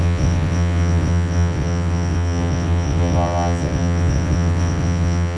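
A cricket chirping steadily in a high, even rhythm of about four chirps a second, over a steady low hum.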